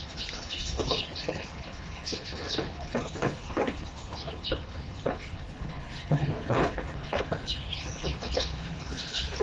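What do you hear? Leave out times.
Small plastic clicks and taps as an LED fender side signal lamp is pressed and worked into its mounting hole in the car's fender, scattered irregularly.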